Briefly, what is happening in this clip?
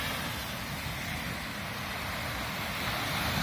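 Small Baltic Sea waves breaking and washing up on a sandy shore.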